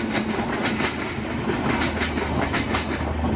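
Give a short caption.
Tejas Rajdhani Express LHB passenger coaches passing at speed, their wheels clattering over the rail joints in a steady, rapid clickety-clack.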